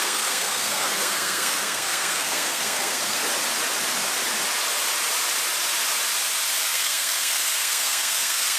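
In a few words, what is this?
pressure washer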